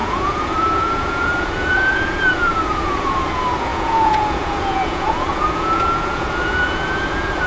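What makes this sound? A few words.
siren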